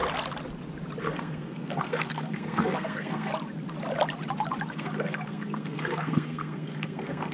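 Shallow bay water lapping and sloshing in small irregular splashes close to the water surface, with a faint steady low hum underneath.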